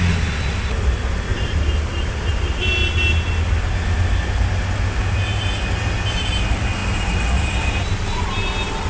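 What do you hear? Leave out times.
Road traffic heard from inside an auto-rickshaw on a flooded road: the rickshaw's engine running with a steady low rumble, car horns tooting now and then, and tyres hissing through standing water.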